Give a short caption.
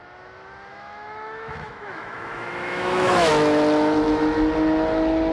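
Porsche 718 GT4's flat-six engine through a Soul Performance race exhaust, pulling hard under aggressive throttle, its pitch climbing through the revs with quick upshifts.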